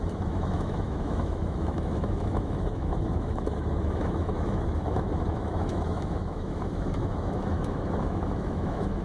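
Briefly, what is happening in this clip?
Steady road and wind noise from a car driving on a gravel road, heard from inside the car.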